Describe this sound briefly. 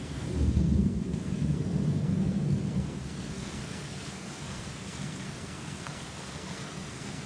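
Heavy rain falling steadily, with two rolls of thunder.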